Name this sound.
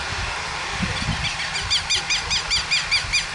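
bird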